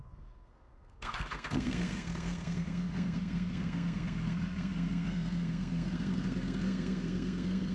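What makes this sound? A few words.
motor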